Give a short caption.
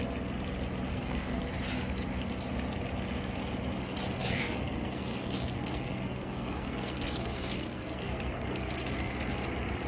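Hands rubbing coarse salt onto small raw fish in a metal colander: scattered soft scratches and crunches.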